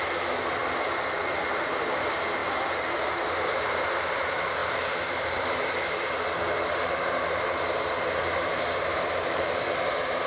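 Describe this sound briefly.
Four turboprop engines of an Airbus A400M Atlas transport running steadily on the ground, propellers turning: a loud, even drone with steady high tones held at constant pitch.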